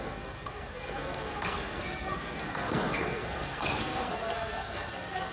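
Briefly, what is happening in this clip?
Badminton hall: sharp racket strikes on shuttlecocks, a few at a time with pauses between, echoing in a large hall over the chatter and calls of players and spectators.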